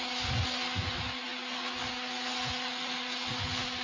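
A steady low hum with a faint hiss through the hall's sound system, broken by a few soft low thumps in the first second or so.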